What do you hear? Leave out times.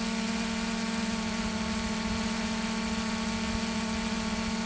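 Camera drone's electric motors and propellers humming steadily in flight, recorded on board.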